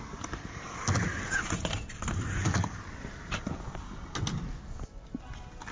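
Skateboard rolling on concrete, its wheels giving a steady low rumble, broken several times by sharp clacks of the board hitting the ground.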